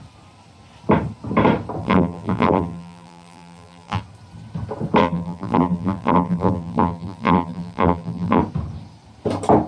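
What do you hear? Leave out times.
Spatula knocking and scraping against a tawa as a frying aloo paratha is pressed and moved about in the pan.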